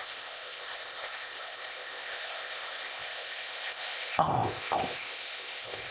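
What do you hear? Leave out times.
Rice and toasted vermicelli sizzling in a hot pan as they are stirred with a spatula.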